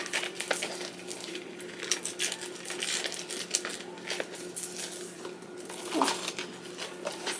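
The metal chain strap of a Gucci GG Mini Dionysus bag clicking and rustling as it is handled and crossed over to shorten it, many small irregular clicks.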